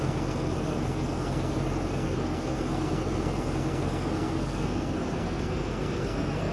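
Excavator's diesel engine running steadily at idle while its boom holds a hydraulic hoist cylinder suspended.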